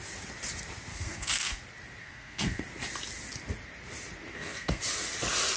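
A cotton T-shirt rustling as it is flipped over by hand and smoothed flat on carpet: soft swishes and brushes of fabric, with a louder swish about a second in.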